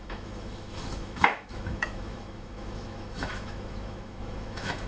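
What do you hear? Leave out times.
Kitchen clatter: dishes, bowls and utensils clinking and knocking on a counter, with knife strokes on a cutting board as a lime is sliced.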